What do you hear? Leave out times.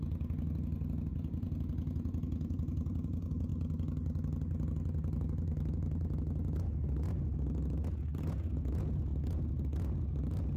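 Indian Scout Bobber's 1133cc V-twin idling steadily through aftermarket slip-on mufflers.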